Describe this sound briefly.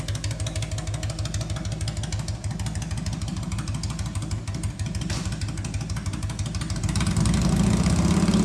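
The Twin Cam 88 V-twin engine of a 2000 Harley-Davidson Road King Classic FLHRCI running.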